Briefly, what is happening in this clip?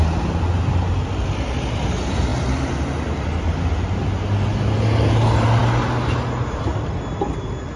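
City street traffic.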